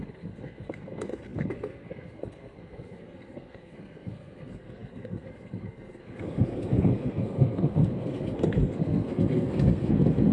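Riding noise of an electric mountain bike on a trail: a low rumble with scattered clicks and rattles, getting much louder about six and a half seconds in.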